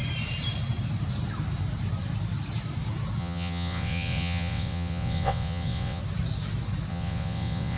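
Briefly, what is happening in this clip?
A steady, high insect drone at one pitch, with frequent short bird calls over it, several falling in pitch, and a steady low rumble underneath.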